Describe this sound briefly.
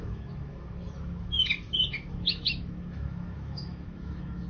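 Orange-headed thrush singing.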